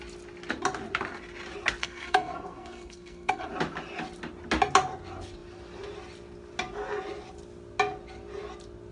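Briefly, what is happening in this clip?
A cooking utensil scraping and clinking against a skillet and a cooking pot as cooked shrimp are spooned from the pan into a pot of pesto tortellini and stirred in, with irregular knocks and clanks throughout.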